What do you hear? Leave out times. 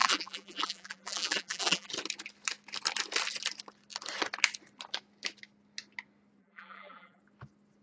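Foil trading card pack wrapper being torn open and crinkled by hand.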